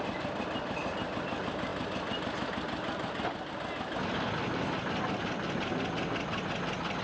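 Narrow-gauge locomotive engines running steadily. After a cut about three and a half seconds in, a diesel locomotive's engine runs with a regular knocking beat.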